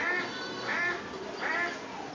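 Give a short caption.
An animal calling repeatedly.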